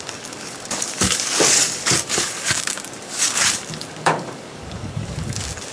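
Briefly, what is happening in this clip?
Rope being threaded through and knotted onto a metal door handle: intermittent rustling and crinkling with light clicks and taps, coming in several short bursts.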